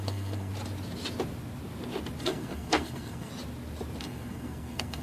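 Metal mounting plate being twisted and lifted off the plastic housing of a Gentex 710CC smoke detector: a string of light clicks and scrapes, the sharpest about three seconds in and near the end.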